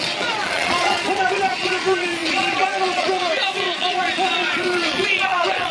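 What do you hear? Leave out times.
Excited play-by-play commentary from a sports live stream, with crowd noise behind it, as the winning score goes in.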